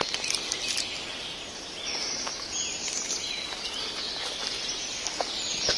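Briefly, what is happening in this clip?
Several songbirds singing and chirping, high-pitched and fairly faint.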